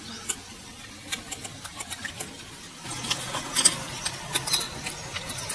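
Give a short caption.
Sparse light clicks and rattles of a bicycle chain and small sprocket being handled and fitted by hand onto a bamboo stake.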